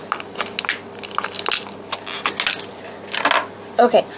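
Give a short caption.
Clear plastic packaging crinkling and crackling in the hands as a small eraser figure is taken out, an irregular run of short, sharp crackles and clicks.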